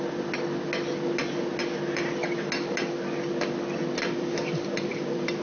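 A cat's paw tapping and scratching at the face of a quartz wall clock, a series of faint, light clicks about two to three a second that stop a little after three and a half seconds in.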